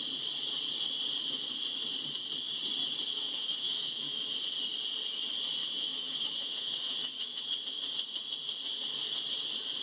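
Empty coal hopper cars rolling past on the rails with a steady low rumble, under a louder, constant high-pitched hiss.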